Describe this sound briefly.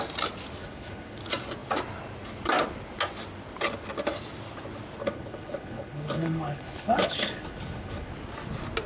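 Sheet aluminum flashing being handled and pushed up between wooden deck joists: irregular light clicks and taps.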